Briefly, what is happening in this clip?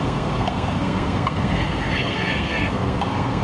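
Steady commercial-kitchen background noise, an even rushing hum.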